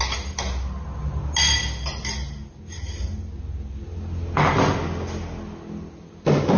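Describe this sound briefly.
A metal spoon scraping and tapping against a bowl in quick clinks as beaten egg is poured out into a wok.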